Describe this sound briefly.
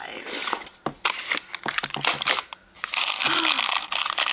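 Irregular clicks and rustles of a cardboard advent-calendar drawer and its contents being handled.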